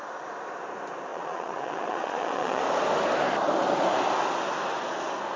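Ford Ranger Raptor pickup driving past, a steady rush of tyre and road noise that swells to its loudest about three and a half seconds in and then fades as the truck pulls away.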